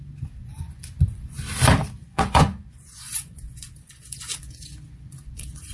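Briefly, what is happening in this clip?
Irregular tearing and crinkling of dry, papery onion or garlic skin being peeled by hand, with a few sharp knocks on a plastic cutting board.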